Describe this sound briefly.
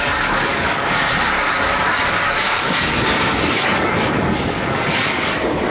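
Kingtech K140 model jet turbine of an F1 Fortune RC jet running in flight, swelling and easing in loudness as the jet passes and turns overhead, with a sweeping, phasing whoosh as it moves.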